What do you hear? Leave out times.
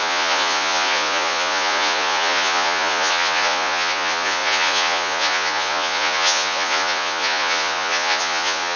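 Steady heavy rain: a dense, even hiss of falling drops with many small separate taps.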